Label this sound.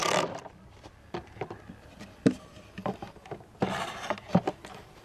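cordless drill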